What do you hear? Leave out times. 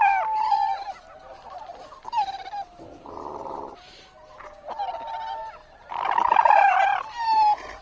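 Kerguelen (Antarctic) fur seals calling close up in a colony.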